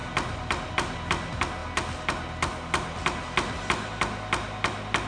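Steady, evenly spaced sharp tapping, about three taps a second, over a steady low hum; the tapping stops abruptly at the very end.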